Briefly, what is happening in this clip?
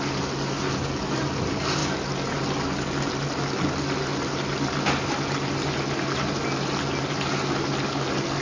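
Fish and potato curry gravy bubbling at a steady boil in an aluminium pan, with a few sharp clicks of a metal spatula and spoon against the pan as the fish is turned.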